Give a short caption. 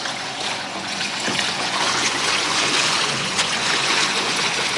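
Water rushing and splashing along the hull of a kayak under way, with a faint steady hum from its electric trolling motor.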